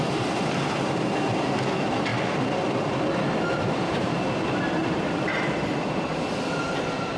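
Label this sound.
subway train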